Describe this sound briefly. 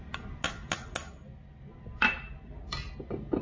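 Glass bowl and a thin kitchen utensil clinking and tapping against a stainless steel stand-mixer bowl while ingredients are tipped in and stirred.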